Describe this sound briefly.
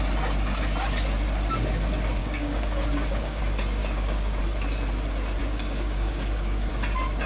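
Caterpillar tracked excavator driving: diesel engine running with a steady low rumble while the steel tracks clank.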